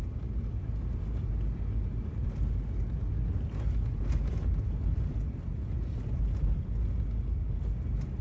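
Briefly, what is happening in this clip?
Inside a vehicle driving on a snow-covered road: a steady low rumble of engine and tyre noise, with a few faint clicks.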